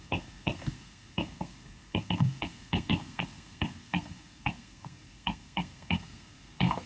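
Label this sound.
stylus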